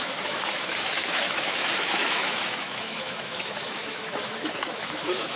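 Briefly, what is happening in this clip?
Dry leaf litter and twigs rustling and crackling over a steady forest hiss, with scattered sharp clicks and snaps.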